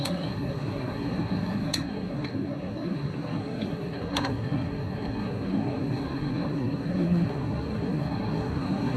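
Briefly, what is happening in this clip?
Steady low machine hum, with a few sharp metal clicks as a flaring tool is handled and fitted onto a copper refrigerant line.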